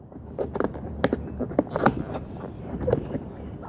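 Rubber facepiece of a Soviet PBF gas mask being stretched and worked by hand around its filter opening: irregular small rubs, creaks and clicks.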